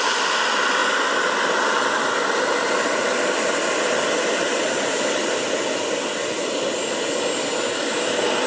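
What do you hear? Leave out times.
The two jet turbines of a Short SB.4 Sherpa scale model running while it taxis: a steady rushing blast with a high whine on top.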